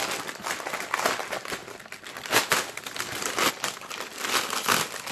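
Foil wrapper of a Panini FIFA 365 2020 Mega Starter Pack being pulled open and crinkled by hand: continuous crackling, with a louder crackle about two and a half seconds in.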